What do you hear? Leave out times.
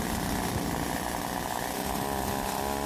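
Two-stroke chainsaw engine mounted on a bicycle, running under load as the bike is ridden.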